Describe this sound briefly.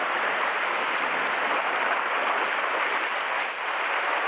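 Sea surf washing against a rocky shoreline, a steady rushing noise with no breaks.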